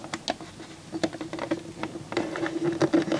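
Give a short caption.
Irregular small clicks, taps and scratches of a pointed tool and fingers working at the plastic disc-loading mechanism of a CD player, around its motor pulley and drive belt.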